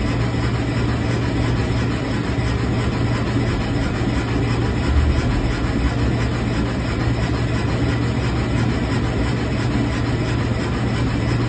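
Steady low hum and hiss of a wall-mounted air conditioner running.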